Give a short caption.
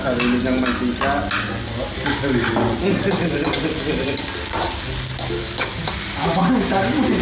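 Sliced onions and garlic sizzling in hot oil in a wok, stirred with a spatula that scrapes and taps against the pan many times.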